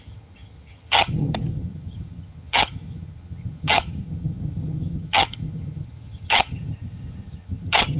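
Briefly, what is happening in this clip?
Electric PTW-style airsoft M4 replica firing single shots.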